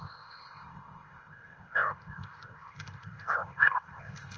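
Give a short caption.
Wild partridge (teetar) calling.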